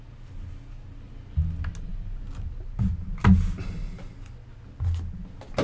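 Scattered clicks and taps at a computer keyboard and mouse, a few sharper ones about one and a half, three and five and a half seconds in, over a low steady hum.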